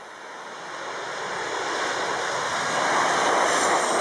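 Jet engines of a Boeing 737 on landing approach, the broad rushing sound growing steadily louder as the plane comes closer, with a high engine whine coming in near the end.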